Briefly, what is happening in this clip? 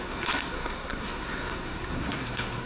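Light clicks and taps of a Starlink cable plug being handled and fitted into a small metal cable adapter.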